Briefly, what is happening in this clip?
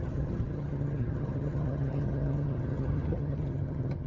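A car driving along a street, heard from inside its cabin: a steady low rumble of engine and road noise.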